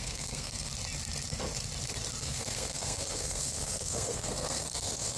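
Pork trotters sizzling on a grill over a fire, with steady hissing and frequent sharp crackles and pops from the fire and fat.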